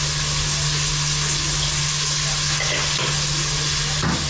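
Onions sizzling in sunflower oil in a pot over a gas burner, with a steady low hum underneath. A couple of faint clicks come about three seconds in and a sharp knock near the end.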